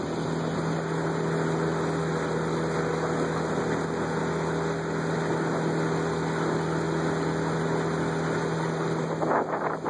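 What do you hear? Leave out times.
Motorboat running steadily under way, with wind noise on the microphone.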